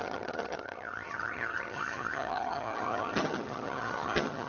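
A car alarm sounding in a repeating up-and-down wail that changes to a run of short falling tones partway through, over the noise of a fireworks display, with two sharp firework bangs about three and a half and four and a half seconds in.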